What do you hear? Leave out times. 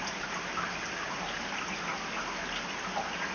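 Heavy rain falling steadily on garden trees, shrubs and roofs: an even hiss of rain with many individual drops ticking through it.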